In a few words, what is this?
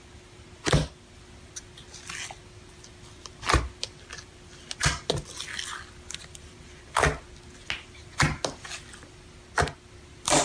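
slime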